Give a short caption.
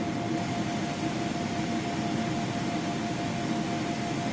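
Steady cabin noise inside a Boeing 777-300ER in flight: an even rush of airflow and engine noise with a constant mid-pitched tone running through it.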